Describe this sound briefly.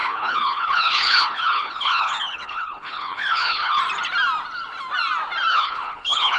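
A large flock of geese honking: many short calls overlapping densely.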